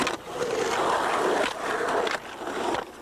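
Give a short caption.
Skateboard wheels rolling on a hard surface in long stretches, broken by short gaps.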